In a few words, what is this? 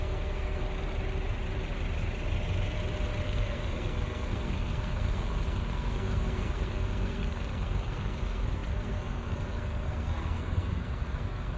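street traffic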